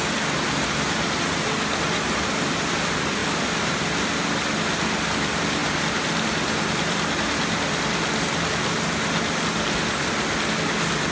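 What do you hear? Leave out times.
Steady machinery noise of a fruit packing line, with conveyors carrying fruit under a print-and-apply labeler and a low hum beneath.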